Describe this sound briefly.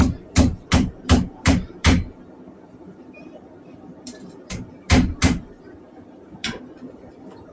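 Blacksmith's hammer striking hot steel on an anvil while forging a knife blade.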